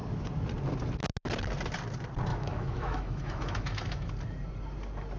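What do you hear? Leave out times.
Low rumble of a car's engine and tyres heard from inside the cabin while driving on a snowy road.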